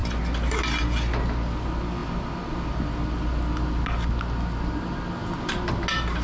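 Metal serving spoon clinking and scraping against a pot and a plate as stewed chicken is dished out, a few separate clinks over a low steady hum.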